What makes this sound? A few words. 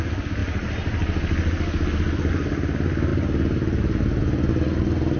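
vehicle engine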